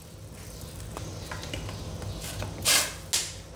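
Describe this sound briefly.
Kitchen clatter at a stainless steel stockpot: irregular sharp knocks and clinks of a wooden cutting board and utensils against the pot as sliced pork sausage goes into the steaming broth, over a steady low hum.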